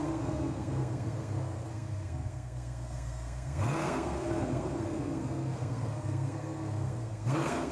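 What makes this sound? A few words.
car exhaust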